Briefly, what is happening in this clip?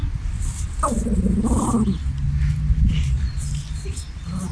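A small long-haired dog barking.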